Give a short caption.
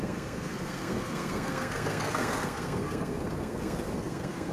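Steady rumble of a moving road vehicle with wind noise on the microphone, heard during a road ride.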